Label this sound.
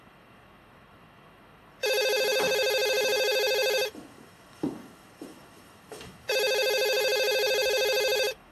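telephone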